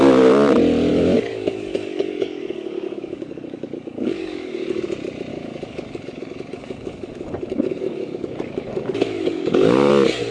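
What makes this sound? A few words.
dirt bike engine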